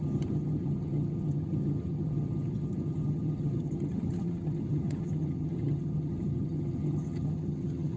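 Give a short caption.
Steady low rumble of cabin noise inside a Boeing 777-300ER airliner on its landing approach, engines and rushing air with a faint steady whine on top.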